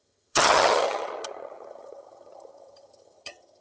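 A single shot from a 20-inch AR-15 rifle in 5.56 NATO, about half a second in, with its echo fading away over the next two seconds or so. A short sharp click follows near the end.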